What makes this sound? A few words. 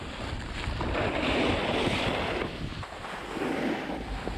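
snowboard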